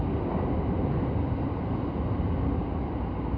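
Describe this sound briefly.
Electric commuter train running at speed, heard from inside the driver's cab: a steady rumble of wheels on rail, made boomy by the enclosing tunnel.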